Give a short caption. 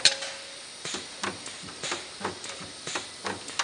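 Irregular sharp metallic clicks and knocks from work on aluminium Land Rover Defender body panels at an air-powered machine station, over a low steady factory hum.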